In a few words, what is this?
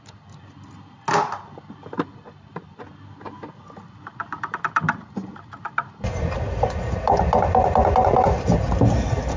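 air ratchet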